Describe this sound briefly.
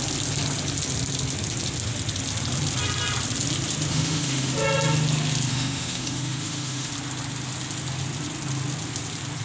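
Heavy rain falling, a steady hiss full of fine drop strikes.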